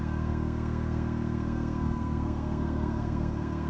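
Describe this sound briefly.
Small boat's outboard motor running steadily.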